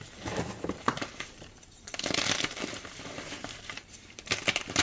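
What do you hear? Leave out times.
Chunks of coloured chalk crushed and crumbled in bare hands over a bed of chalk dust: dense, gritty crackling and crunching, the soft fizzing crumble called a foamy sizzle.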